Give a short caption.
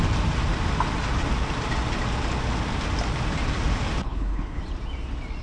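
Steady hiss of rain over a low wind rumble.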